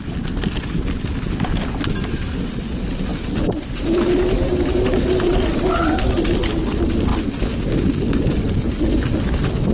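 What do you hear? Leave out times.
Mountain bike ridden fast along a leaf-covered dirt singletrack: tyres rolling and crunching over leaves and roots, with the bike knocking and rattling over bumps.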